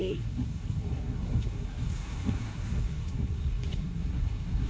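Steady low rumble of a car driving on a wet road, heard from inside the cabin. A louder rushing hiss comes near the end.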